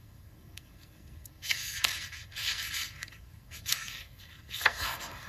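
A paper page of a large picture book being turned. After a quiet start there are several short rustling swishes of paper from about one and a half seconds in, with one sharper snap of the page a little past the middle.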